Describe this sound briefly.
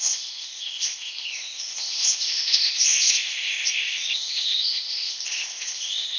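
Ussher's flycatcher calling: sharp high notes over a busy chorus of high chirps.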